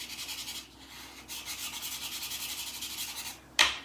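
Chalk pastel stick rubbing and scratching on paper in quick, faint back-and-forth strokes, with brief pauses. A single sharp tap near the end.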